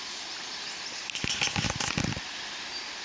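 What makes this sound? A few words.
bird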